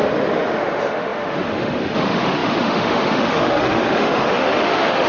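Surf breaking and washing up a shingle beach, a steady rush of waves that swells slightly about three and a half seconds in.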